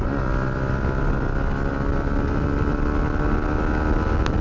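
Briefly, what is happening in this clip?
Yamaha MT-15's single-cylinder engine, its exhaust fitted with a dB killer, revving up and dropping back through gear changes while riding, with wind on the microphone.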